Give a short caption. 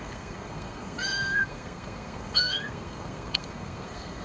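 Small kittens mewing.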